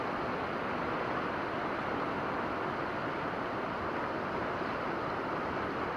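Steady rushing of fast river water over rocky rapids, an even wash of noise with no breaks.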